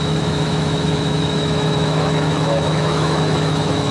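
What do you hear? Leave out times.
Liebherr mobile crane's engine and hydraulics running steadily while the telescopic boom is raised, a continuous mechanical hum with a few held tones.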